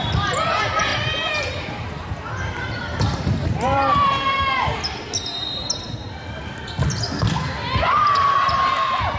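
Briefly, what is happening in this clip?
Volleyball gym ambience: players and spectators shouting and cheering, with a volleyball being hit and bounced on the court. Short high referee whistle blasts sound several times.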